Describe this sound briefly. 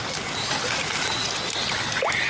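Eurasian beaver gnawing and chewing on a branch at the water's surface: scattered crunching clicks over soft water sloshing and dribbling.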